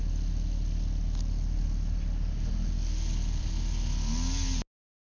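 A model airplane's engine running at a distance, rising and falling in pitch as it revs from about three seconds in, under a steady rumble of wind on the microphone. The sound cuts off abruptly near the end.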